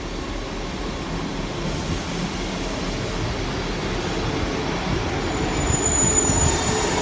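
Class 158 diesel multiple unit train pulling into the platform, its rumble growing louder as it nears, with a brief high squeal about five and a half seconds in.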